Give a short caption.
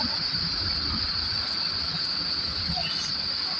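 Steady high-pitched insect trill.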